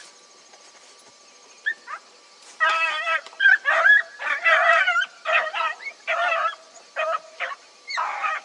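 Beagles baying as they run a rabbit's scent trail. After a quiet start, a string of short bays begins about one and a half seconds in and follows one after another.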